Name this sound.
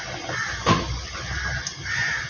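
bird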